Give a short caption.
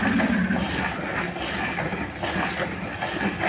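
Milk squirting by hand from a cow's teats into frothy milk in a plastic bucket, in a steady run of squirts.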